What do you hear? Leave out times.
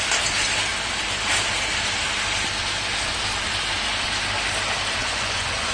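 Food frying in a sac pan: a steady sizzling hiss.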